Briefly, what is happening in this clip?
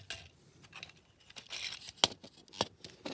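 Hard plastic clicks, clatters and rubbing as a 1970 Mattel Hot Wheels Hotline toy ore car is turned over in the hand and its tilting dump bin is moved.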